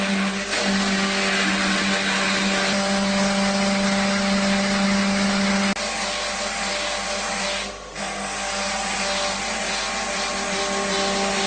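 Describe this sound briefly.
A workshop machine running: a steady motor hum with a harsh hiss above it, cut off and restarted suddenly several times.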